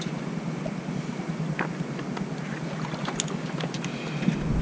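Gentle water lapping against shoreline rocks, a soft steady wash with scattered faint clicks. A low rumble builds on the microphone near the end.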